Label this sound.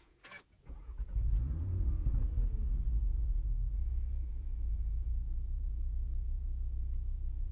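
car engine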